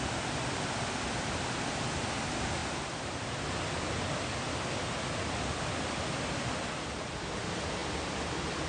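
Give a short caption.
Mountain stream rushing and cascading white over bedrock ledges in small falls and rapids: a loud, steady rush of water.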